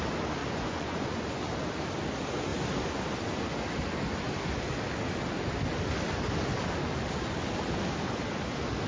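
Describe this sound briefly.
Sea waves breaking and washing up on the beach: a steady rushing surf that swells a little now and then.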